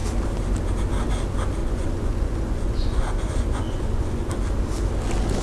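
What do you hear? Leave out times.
Fountain pen's 14K gold soft fine nib scratching across notebook paper in short strokes while writing, with a slight feedback as the tines catch on the paper fibres.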